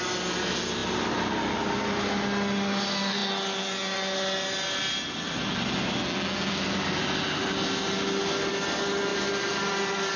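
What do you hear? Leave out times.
Several go-kart engines running together as the karts lap the circuit, their overlapping buzzing tones shifting up and down in pitch as they accelerate and slow through the corners.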